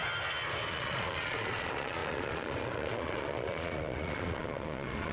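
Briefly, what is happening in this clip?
Twin jet engines of an Airbus A320 airliner at takeoff thrust, a loud steady rushing roar with a high whine, as the aircraft lifts off and climbs away. The whine falls slightly in pitch.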